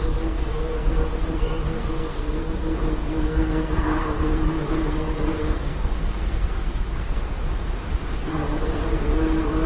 Recordings in the Garage, Malvern, Worcestershire, UK - Bees Muntjac Crows Pigeons
It's 5am. Bees are in the nasturtiums just to the left of the open door, a muntjac calls on the hillside: he is a third of a mile away and 500ft higher, crows and pigeons make up the dawn chorus for this time of the year.
MixPre 6 II with 2 x Sennheiser MKH 8020s.